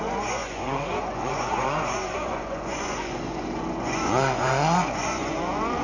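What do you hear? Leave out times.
Several 1/5-scale off-road RC buggies' small two-stroke petrol engines buzzing together, revving up and easing off over and over as they race.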